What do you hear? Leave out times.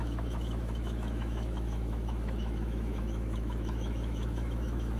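Heavy diesel earthmoving machinery running steadily.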